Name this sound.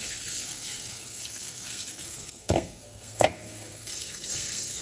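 pork bones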